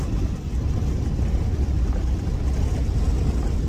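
Steady low road and engine rumble inside the cabin of a van driving at highway speed.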